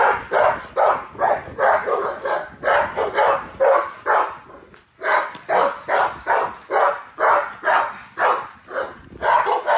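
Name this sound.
dog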